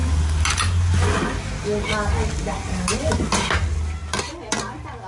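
A metal ladle and spatula clank and scrape irregularly against a steel wok as noodles and greens are stir-fried, over a faint sizzle.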